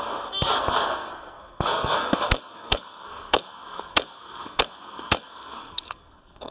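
A string of about ten pistol shots from a Glock 35 in .40 S&W, fired in quick succession at roughly half-second intervals, each report ringing out with a short echo.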